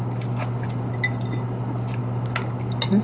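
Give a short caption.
Metal chopsticks and a spoon clicking and clinking against ceramic bowls while eating, in scattered single taps, a few with a short bright ring, over a steady low hum.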